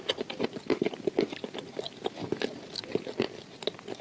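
Close-miked chewing of milk-dipped waffle: an irregular run of wet mouth clicks and small crunches, the loudest in the first second and a half.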